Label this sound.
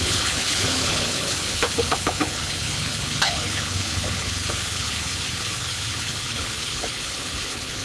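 frying food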